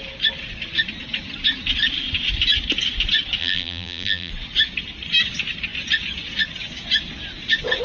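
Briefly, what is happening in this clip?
Small birds chirping steadily in the background, rapid short chirps all through.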